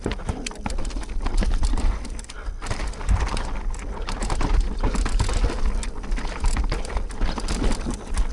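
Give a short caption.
Mountain bike being ridden fast down a dirt downhill trail, heard from a camera on the bike or rider: a heavy low rumble of wind on the microphone, with the tyres and frame clattering over bumps and roots in constant rapid knocks.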